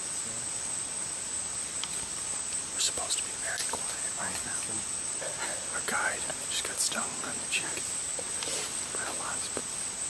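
Rainforest insects keeping up a steady high-pitched drone, with faint scattered rustles and clicks close by.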